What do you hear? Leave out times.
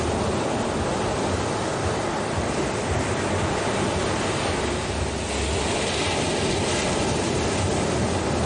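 Ocean surf breaking on a beach.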